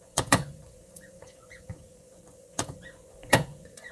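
Microphone pressed against a pipped duck egg in an incubator, picking up the duckling inside close to hatching. There are a few sharp knocks and clicks, four in all, and faint short high peeps between them, over the incubator's steady hum.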